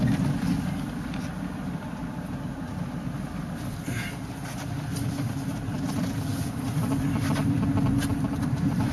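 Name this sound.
van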